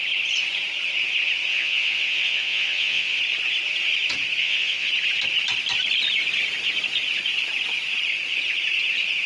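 Dense, steady, high-pitched chorus of thousands of broiler chickens peeping and chirping together in a crowded poultry house, with a few faint clicks about halfway through.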